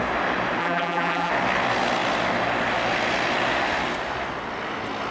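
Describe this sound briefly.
A twin-engine turboprop floatplane's engines run steadily as it taxis on the water.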